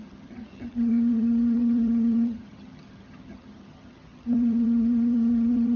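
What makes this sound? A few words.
tone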